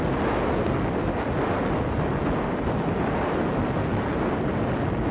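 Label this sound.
RC plane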